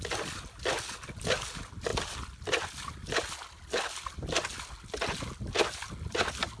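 Water being bailed out of a leaking wooden boat with a plastic container: a quick scoop-and-splash repeated about every two-thirds of a second.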